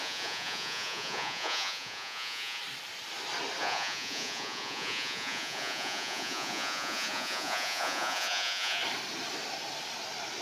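High-pressure water jet from a pressure washer spraying a motorcycle, a steady hiss that swells briefly a few times as the spray moves over different parts of the bike.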